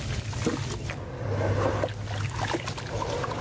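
Wet sand-and-dirt mud dribbling and splashing from cupped hands back into a tub of muddy water, with sloshing as the hands stir through it. There are many small splashes and drips, busiest around one and a half seconds in.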